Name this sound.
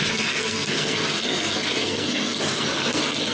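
water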